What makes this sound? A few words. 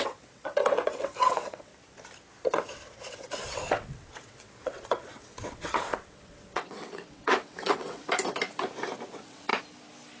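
belt sander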